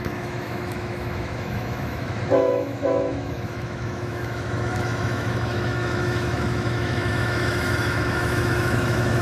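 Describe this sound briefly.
Diesel freight locomotive chord horns.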